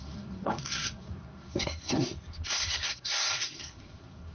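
Footsteps crunching on dry fallen leaves and debris: a handful of short crunches and rustles over about three seconds.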